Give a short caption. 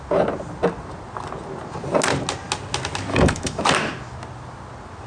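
Hobie Outback kayak's kick-up rudder being swung up and down on a freshly replaced rudder pin: a series of hard plastic clunks and knocks with some scraping as the blade pivots and its control cords pull.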